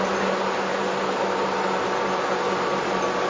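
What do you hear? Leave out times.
Interior noise of a city bus under way: a steady engine and drivetrain hum with a few constant tones over an even rush of road noise, heard from inside the passenger cabin.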